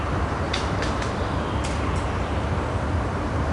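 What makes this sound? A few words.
outdoor ambience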